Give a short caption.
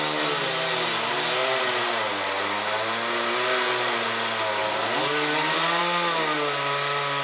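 Chainsaw running continuously while cutting a felled birch log into rounds.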